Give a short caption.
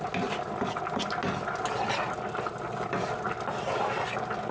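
Wooden spoon stirring a thick cream sauce in a skillet, scraping the pan with sharp taps now and then, over a steady background simmer.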